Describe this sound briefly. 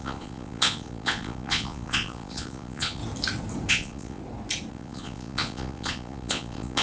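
Close-miked chewing and mouth sounds of someone eating fish curry and rice.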